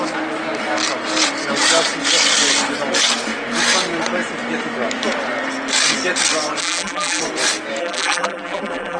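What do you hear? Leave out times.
Carbon-fibre tube sections of a telescopic water-fed pole sliding and rubbing against each other as the pole is collapsed, in a series of short, irregular scraping strokes.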